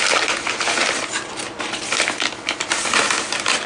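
Paper wrapper crinkling and rustling as it is handled close to the microphone, in dense, irregular crackles.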